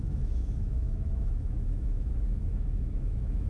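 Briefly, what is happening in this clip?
Steady low rumble of a car running.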